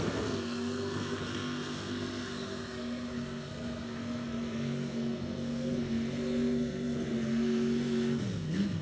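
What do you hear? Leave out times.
Mega truck's supercharged engine revving hard as it churns through a mud pit.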